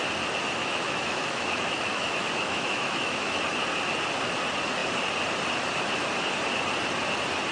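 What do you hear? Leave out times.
Heavy typhoon rain pouring steadily, with a dense frog chorus calling over it as a continuous high-pitched din.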